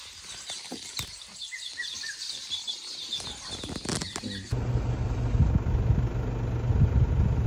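Small birds chirping in short repeated notes. About four and a half seconds in, this gives way to the steady low hum of an idling vehicle engine.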